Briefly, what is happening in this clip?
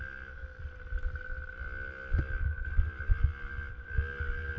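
Small two-stroke 65cc motocross bike engine revving up and falling back over and over as it is ridden hard around a dirt track, with a steady high whine and wind buffeting the on-board microphone.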